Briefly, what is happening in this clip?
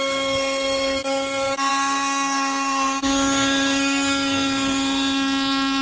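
A handheld power tool running steadily with an even, high-pitched buzz that jumps slightly in level and tone a few times.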